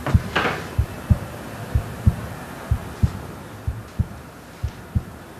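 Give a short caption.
A slow heartbeat.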